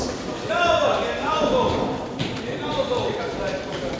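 Shouting from ringside during an amateur boxing bout, the voices echoing in a large sports hall over the background din of the crowd.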